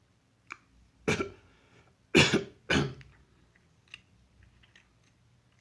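A person coughing: a short run of three or four coughs starting about a second in, followed by a few faint clicks.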